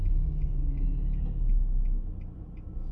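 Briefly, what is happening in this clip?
Low road and engine rumble inside a moving car.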